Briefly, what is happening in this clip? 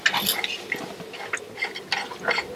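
Irregular small clicks and taps of hands and tools working the fittings around the third fuel filter on a Westerbeke marine diesel engine, loosening it to pull the filter out.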